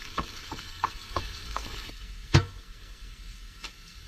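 Chopped wild kiriş greens sizzling in a frying pan while a spatula stirs them in quick, regular strokes, about three a second. The stirring stops about two seconds in, and a single sharp knock follows shortly after; the frying continues more quietly.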